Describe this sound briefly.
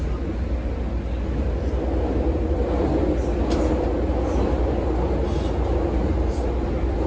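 CTA 5000-series rapid-transit railcar running along the track, heard from inside the car: a steady, loud rumble of wheels and motors, with a few sharp clicks scattered through.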